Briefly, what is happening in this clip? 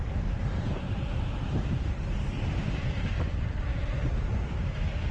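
Wind buffeting the action camera's microphone while riding a bicycle, a steady low rumble.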